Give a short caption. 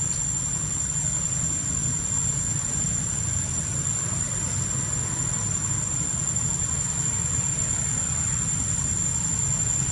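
Steady high-pitched insect chorus, a continuous shrill drone that never breaks, over a low steady rumble, with a few faint clicks.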